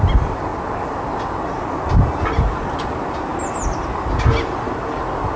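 Outdoor background of steady rushing noise with a few low thuds, the loudest about two seconds in, and a couple of faint high falling bird chirps about four seconds in.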